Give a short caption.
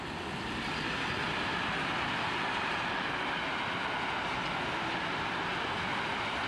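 Electric-hauled container freight train passing close by.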